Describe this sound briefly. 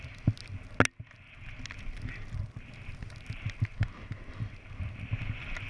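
Powder snow hissing and swishing under a rider gliding downhill, broken by frequent knocks and thumps.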